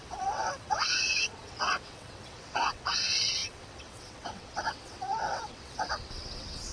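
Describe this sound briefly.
A baby macaque crying.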